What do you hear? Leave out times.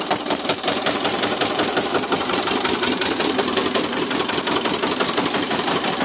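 A 22 hp Eicher air-cooled diesel engine running steadily with a fast, even knocking beat, just after being started by belt from a smaller 4 hp engine.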